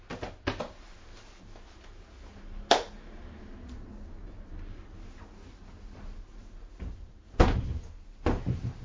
Sound effects > Objects / House appliances
People interaction noise - 3
NT5, objects, noise, noises, presence, Interaction-noise, stuff, person, room, XY, indoor, Rode, Tascam, FR-AV2, solo-crowd